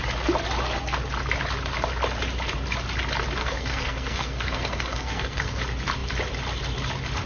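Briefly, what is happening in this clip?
Small fountain trickling into a stone pond: a steady, gentle splashing of falling water with fine patters of drops.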